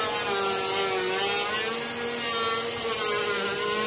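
Cordless mini grinder cutting a thin groove along a crack in an artificial-marble countertop, its motor whining steadily with a pitch that drifts up and down as the bit bites.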